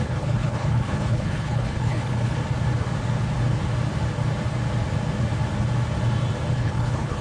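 Steady low machine hum with a fluctuating rumble underneath.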